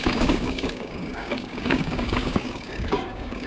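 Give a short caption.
Mountain bike riding down a rough, rocky ravine trail: continuous tyre and ground noise with many knocks and rattles from the bike over bumps.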